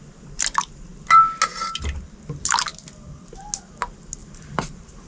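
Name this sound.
dishes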